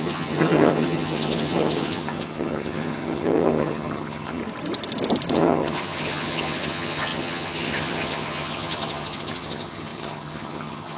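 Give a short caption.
Choppy lake water lapping and splashing against the side of a small fishing boat.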